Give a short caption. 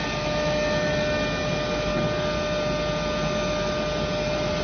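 CNC knife cloth-cutting machine running as its head cuts through black fabric: a steady machine whine of several held tones over a low rumble.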